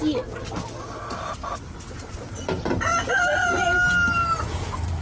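Chickens clucking, then a sharp knock a little under three seconds in, followed by a rooster crowing once in a long, slowly falling call.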